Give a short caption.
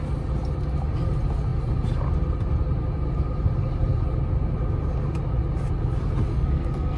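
Steady low rumble of a car running, heard from inside the cabin, with the air conditioning on.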